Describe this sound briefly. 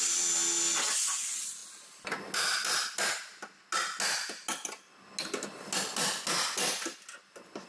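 A hand-held power tool works the sheet-metal front structure of a crash-damaged car.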